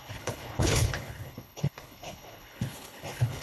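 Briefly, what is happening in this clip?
Knocks and clatter of things being handled on a workbench: a series of short thumps and taps.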